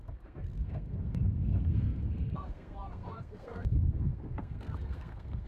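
Wind buffeting the microphone in low gusts, strongest about a second in and again near four seconds, with a faint voice in between.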